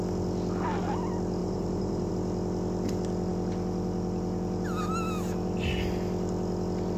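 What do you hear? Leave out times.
A steady machine hum made of several steady tones, with a few brief knocks or handling noises.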